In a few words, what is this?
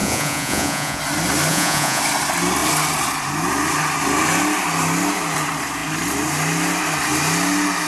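car engine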